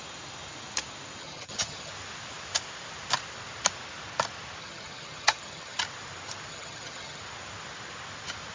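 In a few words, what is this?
clicks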